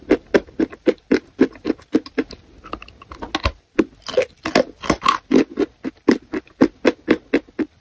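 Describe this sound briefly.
Close-miked biting and wet, sticky chewing of a soft food thickly coated in yellow sauce: fast runs of mouth clicks and smacks, with a few short pauses.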